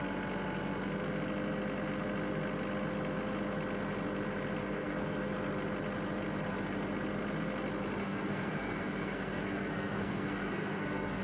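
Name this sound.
tractor engine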